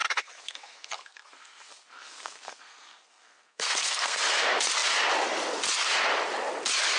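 Shotgun shots at flying ducks: a first shot nearly four seconds in, then three more about a second apart, each followed by a long echoing tail.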